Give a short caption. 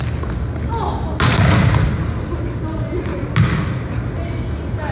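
A volleyball being struck back and forth, each hit a sharp slap of hands or forearms on the ball that rings on in the large gym's echo, about five hits.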